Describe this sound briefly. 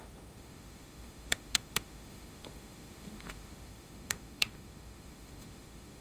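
Hollow peach-shaped plastic containers being handled and knocked together.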